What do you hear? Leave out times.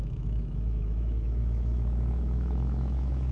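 Mazda Miata's four-cylinder engine under way, with road and wind noise in the open top-down cockpit.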